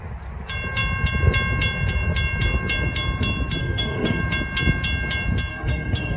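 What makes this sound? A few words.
crossing bell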